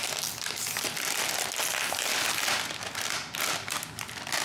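Plastic snack bag crinkling and crackling as it is handled and pulled open, a dense irregular rustle that dies away near the end.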